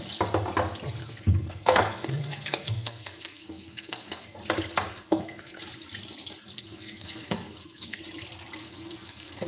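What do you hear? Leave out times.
Water from a tap running into a bathroom sink as the plastic media baskets and filter sponges of a Fluval 306 canister filter are rinsed and scrubbed under it, with scattered knocks and clatter of plastic handled in the basin.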